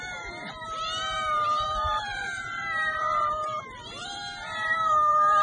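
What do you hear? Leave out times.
A crowd of hungry cats meowing over one another, many rising and falling calls at once.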